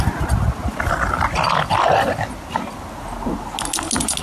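Small pocket pit dogs at play: a brief dog vocalization about one and a half seconds in, then a burst of rapid crackling clicks near the end.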